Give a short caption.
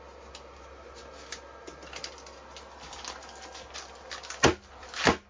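Plastic ice pack crinkling and rustling as gloved hands press it around temperature sensors.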